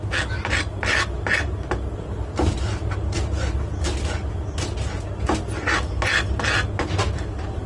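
Kitchen knife slicing green chillies on a chopping board: short knife strokes in quick runs with pauses between them.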